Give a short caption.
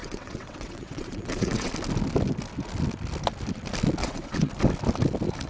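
Mountain bike riding down a rough dirt trail: tyres running over loose soil and stones, with constant irregular knocks and rattles from the bumps.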